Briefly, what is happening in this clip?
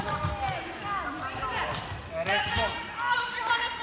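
A futsal ball being kicked and bouncing on a sports-hall floor, with players' footsteps, and voices calling out across the court in a large hall.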